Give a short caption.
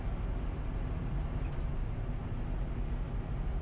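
1950 Ford F2 pickup's flathead V8 running under way, heard from inside the cab with road and wind noise.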